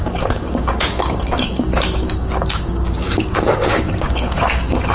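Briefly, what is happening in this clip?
Close-miked eating sounds: crisp bites and crunching of raw green chili and raw red onion, with chewing of roti and chicken curry.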